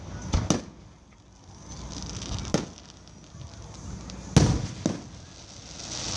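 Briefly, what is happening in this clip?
Fireworks display.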